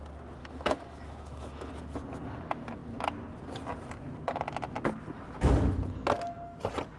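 Engine beauty cover on a Mercedes-AMG M156 V8 being worked loose from its mounts by hand: a series of sharp clicks and knocks, with a quick run of clicks near the middle and a louder scrape about two thirds of the way through.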